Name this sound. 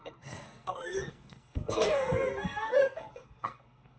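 laughter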